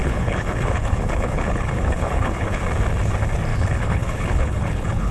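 Senko hanabi (Japanese incense-stick sparkler) burning in its sparking stage with a soft, continuous crackle, under a steady low rumble.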